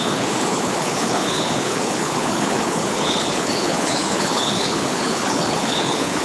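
Steady hiss of outdoor natural ambience with faint, short, high bird chirps about once a second.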